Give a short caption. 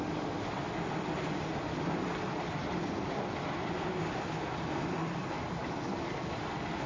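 Nishitetsu 5000 series electric train approaching and passing close by.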